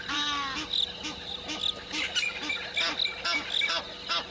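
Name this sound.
birds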